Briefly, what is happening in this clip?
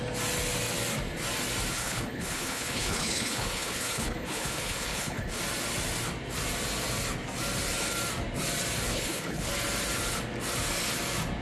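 Roland SOLJET PRO III XC-540MT wide-format inkjet printer printing.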